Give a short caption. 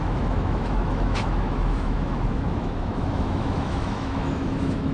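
Road traffic.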